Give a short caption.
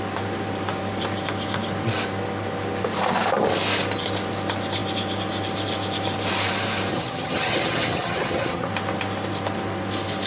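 A flat metal scraper rubbing and scraping oily grime off the underside of a Land Cruiser 40's transmission case, with a few sharp knocks. Several bursts of hiss from an aerosol cleaner can are sprayed onto the case, over a steady background hum.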